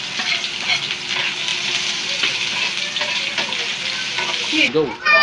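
Chopped onion and garlic sizzling steadily in hot oil in a frying pan, with some stirring. Near the end a loud, high-pitched voice cuts in.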